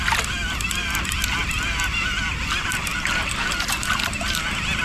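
Shimano Torium conventional jigging reel whirring under load while a hooked fish is fought, a warbling whine that wavers in pitch, with scattered clicks. A steady low rumble of wind and sea runs underneath.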